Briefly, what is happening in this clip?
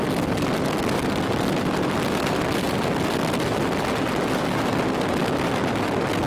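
Can-Am Spyder three-wheeled motorcycle riding at road speed: a steady engine hum under constant wind and road noise on the microphone.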